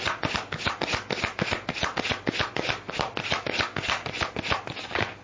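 A deck of tarot cards being shuffled by hand, the cards riffling and slapping together in quick strokes, about six a second. The shuffling stops about four and a half seconds in.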